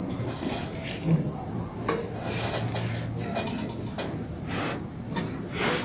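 A steady, high-pitched continuous whine over faint background hiss, with a few soft clicks.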